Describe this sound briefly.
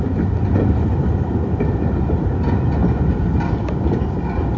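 Freight train of tank cars rolling past.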